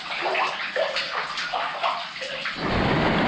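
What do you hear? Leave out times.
Water trickling and dripping inside a small flooded mine adit.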